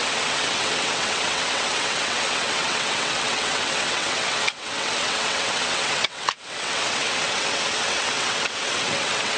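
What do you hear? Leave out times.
Steady rushing cockpit noise of an Embraer Legacy 600 business jet in flight, mostly air streaming over the nose and windscreen, with a faint steady hum underneath.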